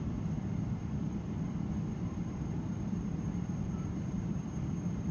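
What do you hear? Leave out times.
Cabin noise inside a Boeing 777-300ER in flight: the steady low rumble of its GE90-115B engines and airflow, with a faint steady high whine.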